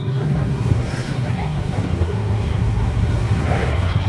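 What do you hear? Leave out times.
Busy street ambience: a steady low rumble of traffic with people's voices in the background.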